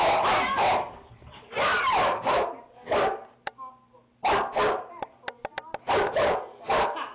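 Dogs fighting, with a string of short, loud barks and snarls throughout. A girl gives a loud, high scream at the very start.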